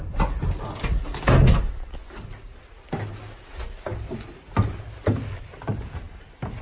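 A door is handled, with a loud thump about a second in. Then come footsteps going down wooden stairs, roughly two steps a second.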